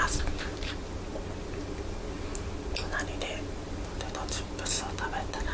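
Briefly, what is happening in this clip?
A person whispering close to the microphone in short breathy bursts.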